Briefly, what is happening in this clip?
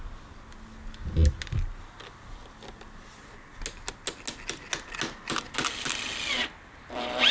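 Hand tools and fittings tapping and clicking while brush-pile carriers are fitted to a sash window frame, with a run of rapid clicks.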